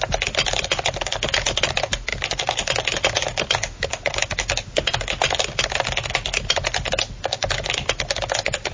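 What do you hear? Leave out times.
Typing on a stock, non-silenced HHKB Professional 2 keyboard with Topre switches, a very clacky sound from the rapid keystrokes.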